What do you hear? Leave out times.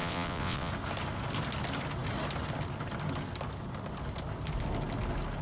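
Heavy rain falling, heard through a window pane as a steady hiss.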